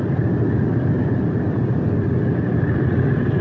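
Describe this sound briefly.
Steady drone of a B-17 Flying Fortress's Wright R-1820 Cyclone radial engines in flight, with a faint steady high whine. The bomber is flying on three engines, with number four feathered.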